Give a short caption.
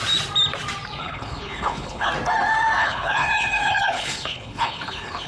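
Ducklings peeping.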